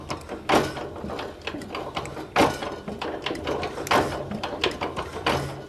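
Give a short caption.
Wrench tightening the fuel-line nut on a diesel injector: a run of metallic clicks and clinks.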